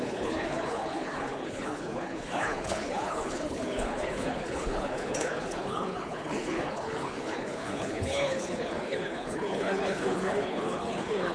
public entering theatre
recording stops where the performance starts